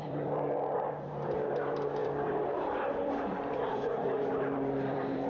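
Propeller aircraft flying overhead, a steady drone of several held tones.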